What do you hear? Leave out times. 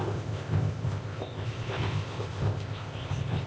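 Dump truck's diesel engine running steadily while its bed is tipped up to unload soil.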